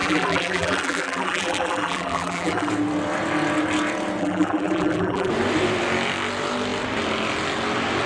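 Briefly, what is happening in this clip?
8.1-litre (496 ci) Pontiac V8 of a 1971 Pontiac Trans-Am race car at racing speed, its pitch rising and falling again and again as it accelerates and shifts.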